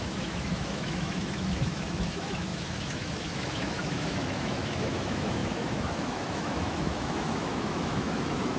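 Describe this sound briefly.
Surf breaking and washing over a rocky shore: a steady rushing noise.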